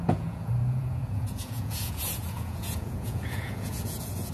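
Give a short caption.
Light rubbing, rustling and small clicks of hands working on parts, over a steady low hum.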